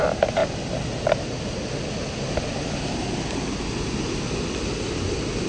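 Floodwater of the swollen Neuse River rushing past in a steady low rush, with a few brief, louder sounds near the start.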